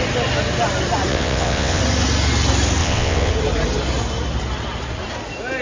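Busy street-market ambience: a steady low rumble of road traffic under the chatter of passing shoppers' voices, easing a little near the end.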